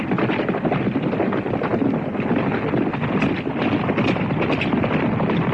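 Hoofbeats of several horses galloping, a fast, dense patter of hooves.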